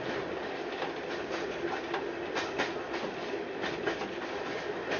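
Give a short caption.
Heritage railway carriage running along the track, heard from inside: a steady rumble and rattle of the coach with the wheels clicking over rail joints at irregular intervals.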